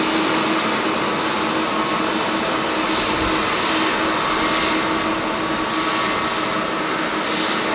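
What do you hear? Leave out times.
Jet engines of a Boeing 787 Dreamliner running steadily as it rolls down the runway after landing, its spoilers raised.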